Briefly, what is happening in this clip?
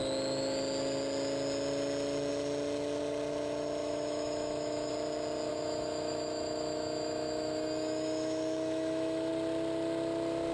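Twin-turbocharged Lamborghini Gallardo Superleggera V10 cruising, heard from close to the exhaust: a steady engine note that climbs slowly in pitch as the revs creep up.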